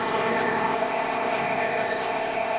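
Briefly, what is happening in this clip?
Electric motor and propeller of a Multiplex Easystar RC plane running at steady throttle in flight: a constant whine made of several steady tones, picked up by a recorder strapped under the wing.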